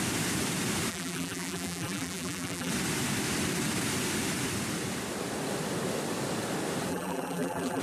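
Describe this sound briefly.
Flash-flood water rushing through a stream channel: a steady, even rush of noise.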